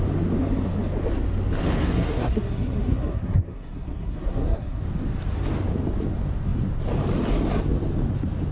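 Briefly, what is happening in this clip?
Wind buffeting the microphone of a camera carried down the slope, a steady low rumble, with the snowboard's edge scraping over tracked, packed snow in several hissing swells as the board turns.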